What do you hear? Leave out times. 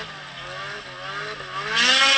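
Ski-Doo Summit Burton 800 E-TEC snowmobile's two-stroke twin engine running under way, its pitch rising and falling with the throttle.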